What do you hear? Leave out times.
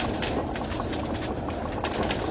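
Interior of an Alexander Dennis Enviro500 MMC double-decker bus under way: engine and road noise with frequent small rattles.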